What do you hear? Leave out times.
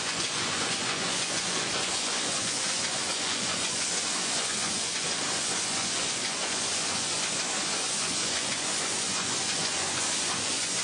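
Polypack total-closure shrink-wrap machine running: a loud, steady hiss with fine rattling.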